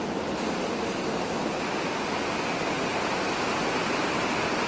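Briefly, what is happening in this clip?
Rain falling steadily on a waterlogged road, a continuous even hiss.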